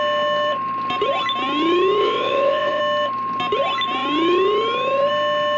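NOAA Weather Radio warning alert: the steady 1050 Hz warning alarm tone, with a rising whoop siren sweeping up over it about every two and a half seconds. Each sweep holds briefly at the top, then cuts off. It heralds a newly issued severe thunderstorm warning.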